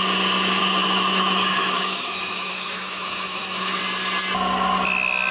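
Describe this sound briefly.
Electric power tool cutting or smoothing wood.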